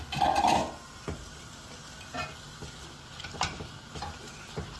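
Wooden spatula stirring and scraping chopped vegetables and chicken in a stone-coated frying pan, over a light sizzle of frying in hot oil. A louder clatter of spatula on pan comes about half a second in, then scattered short knocks and scrapes.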